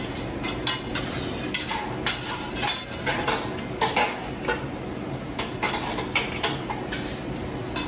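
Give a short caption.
Metal spatulas scraping, chopping and clacking on a steel teppanyaki griddle as fried rice and egg are worked, giving irregular sharp taps and scrapes over a steady low background hum.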